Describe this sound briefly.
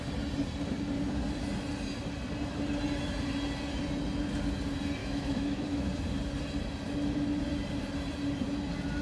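Freight train cars rolling past close by.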